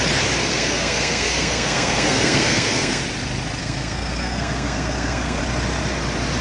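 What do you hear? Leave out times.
Surf breaking with wind buffeting the microphone.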